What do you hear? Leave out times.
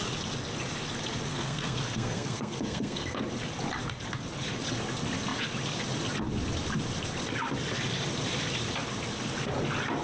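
Kitchen spray tap running in a steady stream onto a red sea bream on a plastic cutting board, with water splashing as gloved hands rub and rinse the fish.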